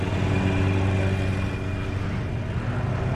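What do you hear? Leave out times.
Harley-Davidson Iron 883's air-cooled V-twin pulling away and accelerating through the gears, its note rising and falling in steps.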